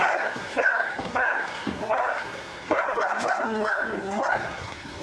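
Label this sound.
dog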